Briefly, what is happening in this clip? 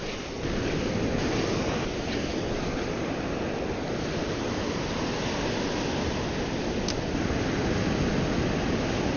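Ocean surf breaking and washing up the beach close by: a steady rushing noise.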